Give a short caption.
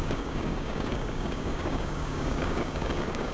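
Bajaj Dominar 400's single-cylinder engine running steadily while the motorcycle is ridden, with wind rushing over the microphone.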